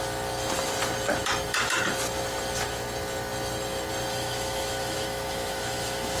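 Steady background hum with a quick cluster of sharp clicks and knocks about one and a half seconds in: handling noise as the worker reaches for and picks up a squeeze bottle of cutting fluid at a hand tapping stand.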